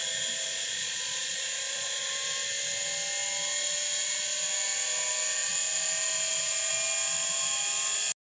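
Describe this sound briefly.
Samsung washing-machine universal motor spinning with no load, driven from a bench power supply.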